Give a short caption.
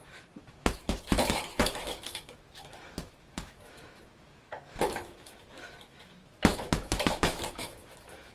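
Boxing gloves punching an Everlast MMA heavy bag in several flurries of rapid thuds, with short pauses between the flurries.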